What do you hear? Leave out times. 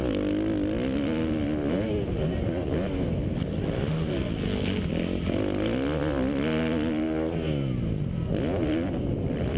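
Motocross dirt bike engines revving hard, their pitch climbing and dropping again and again as the bikes accelerate, shift and back off.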